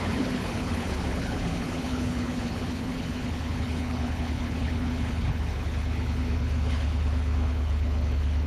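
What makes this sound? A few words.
truck engine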